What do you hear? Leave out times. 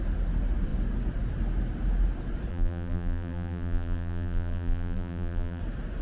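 Continuous low rumble of city road traffic.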